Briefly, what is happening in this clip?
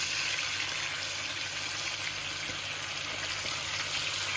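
Bone-in chicken pieces sizzling steadily in hot oil in a grill pan.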